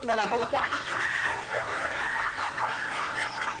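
A woman laughing in a run of giggles, heard over a video-call line, stopping just before the end.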